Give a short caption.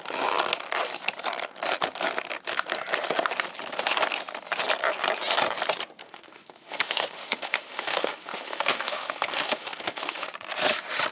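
Stiff clear plastic blister packaging crackling and scraping as it is handled and pulled out of a trading card box.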